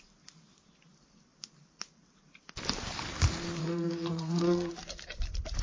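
A few faint ticks, then from about three seconds in a louder outdoor background with a fly buzzing close by for about a second. A low rumble builds near the end.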